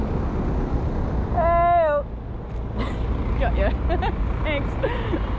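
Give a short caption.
City street traffic: a steady rumble of vehicle engines and tyres.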